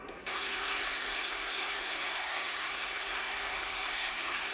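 Electric orbital sander with a round pad running steadily as it works the wall surface, starting abruptly about half a second in.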